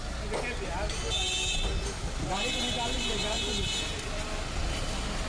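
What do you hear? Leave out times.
Car horns honking among a line of vehicles: four honks.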